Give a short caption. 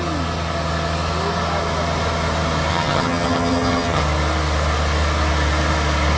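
Diesel engine of a coal-laden Mitsubishi Fuso Canter 136 PS light truck working steadily under load at low speed up a muddy slope. It grows gradually louder as the truck approaches.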